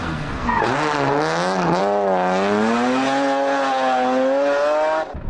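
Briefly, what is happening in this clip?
Rally car engines revving hard, the pitch climbing and dropping again and again through gear changes as the cars pass at speed.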